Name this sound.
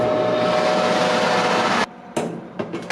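convection oven fan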